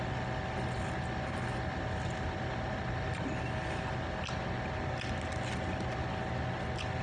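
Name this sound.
chewing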